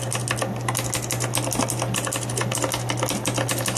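Razer Green clicky mechanical key switches in a keyboard box's sample window being pressed rapidly by fingers: a fast, uneven run of sharp key clicks, several a second, a click like that of Cherry MX Blue switches.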